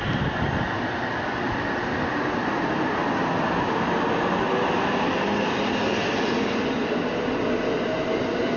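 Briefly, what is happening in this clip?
JR West Thunderbird limited express electric train pulling out, its traction motors whining in a tone that rises slowly in pitch as it gathers speed, over the rumble of the wheels, with a few sharp clicks from the wheels on the rails.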